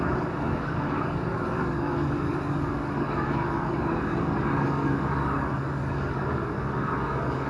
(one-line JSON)
{"title": "Rue Saint-Urbain, Montréal, QC, Canada - Quieter street, Heli and pigeons", "date": "2021-08-18 17:09:00", "description": "st Urbain St, Zoom MH-6 and Nw-410 Stereo XY", "latitude": "45.52", "longitude": "-73.59", "altitude": "67", "timezone": "America/Toronto"}